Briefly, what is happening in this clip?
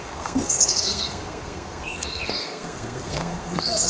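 Wild birds chirping in trees: short high calls repeated over a faint outdoor hiss.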